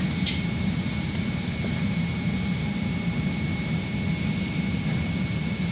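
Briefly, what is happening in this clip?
CTA 5000-series Bombardier rapid-transit car getting under way.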